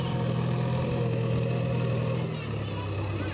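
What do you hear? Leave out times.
JCB 3DX backhoe loader's diesel engine running at raised revs.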